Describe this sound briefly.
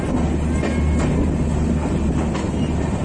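Express passenger train coach running along the track: a steady rumble of wheels on rails with scattered clicks and rattles and a low hum underneath.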